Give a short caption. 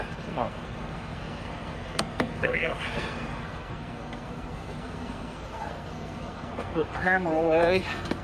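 Sharp, scattered clicks and knocks of a semi truck's side fairing access door and its latch being worked by hand, over a steady low engine hum.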